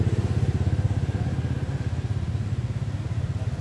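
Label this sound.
vehicle engine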